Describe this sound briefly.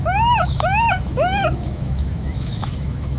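Baby macaque calling.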